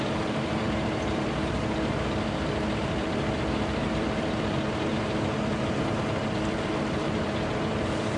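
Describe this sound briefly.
Utility bucket truck's engine running steadily, driving the hydraulic pump for the Altec aerial boom, with a constant mechanical hum.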